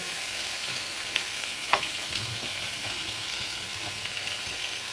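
Sweet pepper and onion frying lightly in oil around meat patties, a steady gentle sizzle in the pan. A single sharp click about two seconds in.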